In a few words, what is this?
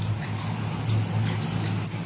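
mongoose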